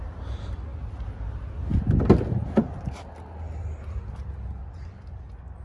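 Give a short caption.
Car door being handled and opened.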